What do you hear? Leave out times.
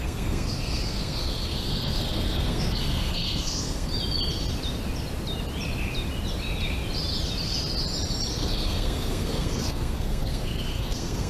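Small wild songbirds singing and calling, a run of short, varied, high chirping phrases repeating throughout, over a steady low background rumble.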